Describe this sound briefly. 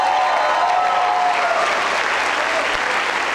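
Audience applauding steadily.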